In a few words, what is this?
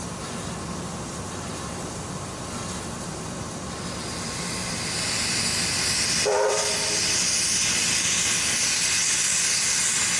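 steam locomotive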